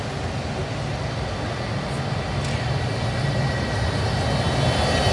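Electric street tram approaching and passing close: a low running hum with a steady high electric whine that comes in about halfway and grows louder as it nears.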